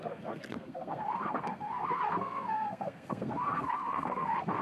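Business jet's engines running as it taxis, a steady whine that wavers slightly in pitch, dropping out briefly about three seconds in and then returning, with wind buffeting the microphone.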